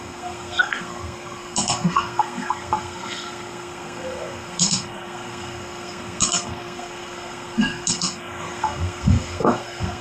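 Scattered sharp clicks, several in quick pairs or threes, in four or five clusters over faint room tone with a low steady hum; a duller knock comes near the end.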